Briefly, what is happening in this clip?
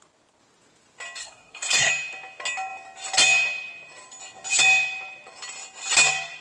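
Metal fence post being pounded into the ground.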